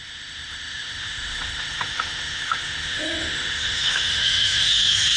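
A steady, high-pitched insect chorus fades in and grows louder. A few faint clicks come about one and a half to two and a half seconds in.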